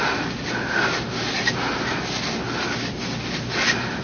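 Emery cloth rubbed over the corroded terminals of a GM 3.1-litre engine's coil pack, faint repeated scraping strokes as the rust is cleaned off for a good connection.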